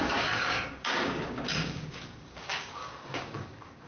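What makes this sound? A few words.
banging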